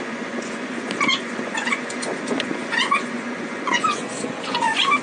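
A cat meowing over and over, about six short rising-and-falling calls roughly a second apart.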